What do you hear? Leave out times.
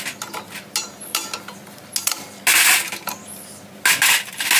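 Metal tools and parts clinking and knocking against each other at an irregular pace, with runs of quick light taps and louder single clanks.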